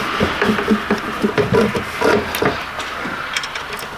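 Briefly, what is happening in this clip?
A hand screwdriver turning tight mounting screws into a lathe's sheet-metal housing.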